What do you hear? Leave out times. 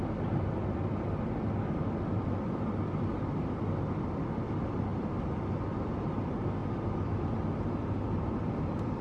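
Wesumat soft-touch rollover car wash machine running over the car, heard from inside the cabin: a steady, even wash noise with a low hum underneath.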